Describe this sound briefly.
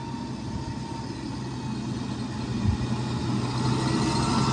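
A tractor towing a Claas combine header on a trailer comes along the lane.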